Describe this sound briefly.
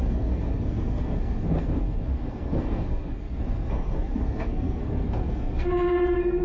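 Alishan Forest Railway train running.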